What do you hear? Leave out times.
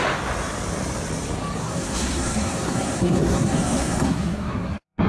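Ground fountain firework (flower pot) hissing steadily as it sprays sparks.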